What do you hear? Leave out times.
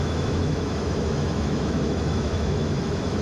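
Jet engines running steadily, heard from inside a fighter cockpit: a deep, even rumble with a thin steady high whine over it.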